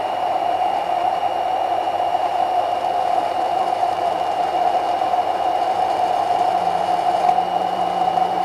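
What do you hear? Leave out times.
Hand-held immersion blender (a Bamix-type stick blender) running steadily at one speed, blending a hot egg custard crémeux smooth in a tall beaker.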